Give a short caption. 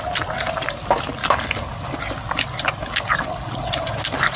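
People eating tough stewed duck: chewing and slurping, with scattered sharp clicks of chopsticks against porcelain bowls and the steel pot at irregular intervals.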